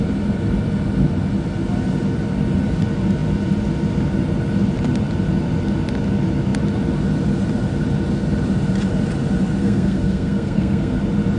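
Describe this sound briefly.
Boeing 737-800 cabin on the taxiway: the steady rumble and hum of its CFM56 jet engines at low thrust.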